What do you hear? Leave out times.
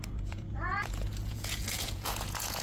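Plastic packaging crinkling and rustling as a plastic mailer bag and small clear plastic bags of beads are handled, in many quick crackles, over a steady low hum.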